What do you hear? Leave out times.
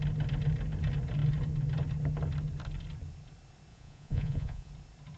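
Racing kart with its engine off being pushed across concrete.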